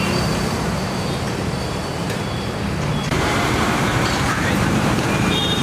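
Steady roadside traffic noise with faint background chatter; the background changes slightly about halfway through.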